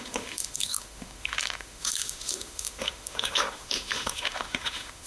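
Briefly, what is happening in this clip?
Close-miked eating sounds of a person chewing moist dark chocolate cake with chocolate sauce. Sticky, wet mouth sounds and irregular sharp clicks keep coming throughout.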